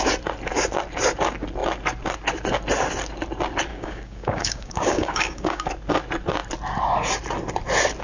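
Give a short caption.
Close-miked chewing of braised pork belly and rice, with many quick, sharp, wet mouth clicks coming irregularly throughout.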